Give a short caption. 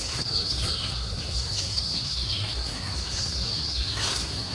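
Forest insects keep up a steady high-pitched drone.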